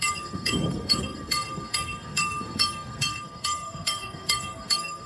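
Level-crossing warning bell striking steadily at about two strikes a second, each strike ringing on, warning that a train is approaching the crossing.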